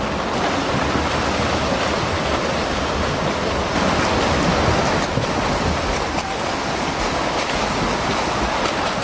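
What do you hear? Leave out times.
Steady wash of splashing water from swimmers stroking through a pool.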